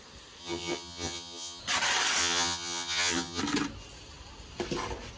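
Irregular rubbing and scraping in short bursts, the loudest about two seconds in.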